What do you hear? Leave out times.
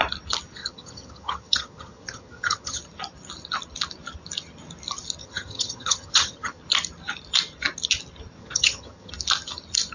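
Close-miked chewing of raw green vegetable salad.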